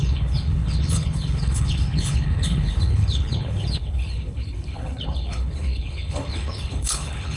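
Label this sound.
pliers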